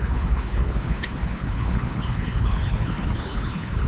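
Steady outdoor background noise with a deep rumble, a single sharp click about a second in, and a few faint bird chirps a little past halfway.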